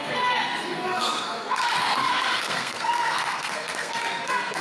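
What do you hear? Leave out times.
A basketball dribbling and bouncing on a hardwood gym floor during game play, with sneakers squeaking, all echoing in a large gym.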